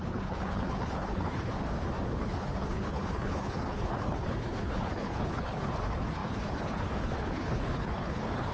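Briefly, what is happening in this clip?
Steady wind rush buffeting the microphone of a motorcycle cruising at highway speed, with the engine's even drone underneath and no change in speed.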